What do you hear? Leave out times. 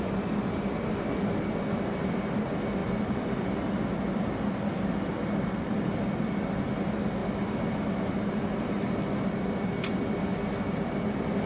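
Cabin noise inside a jet airliner taxiing.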